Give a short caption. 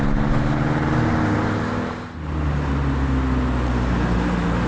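Car engines accelerating past one after another.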